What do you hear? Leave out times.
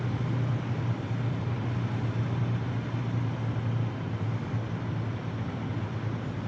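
A vehicle engine running steadily at idle, a constant low hum. A few sharp clicks and knocks come through it.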